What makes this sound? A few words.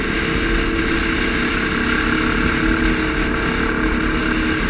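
ATV engine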